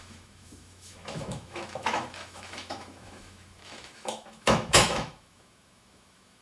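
Soft shuffling movement, then an interior door pulled shut about five seconds in: a latch click followed by a heavy thud.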